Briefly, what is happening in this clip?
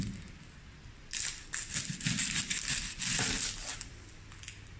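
Dry, papery onion skin crackling and tearing as it is peeled off a brown onion, in two spells of rustling.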